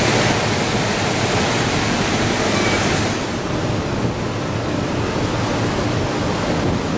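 Large car ferry's engines humming over the rush of water churned up by its propellers as it berths, with wind buffeting the microphone; the hiss of wind and water eases about three and a half seconds in.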